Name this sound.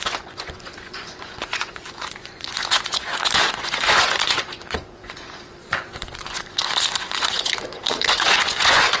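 card pack wrapper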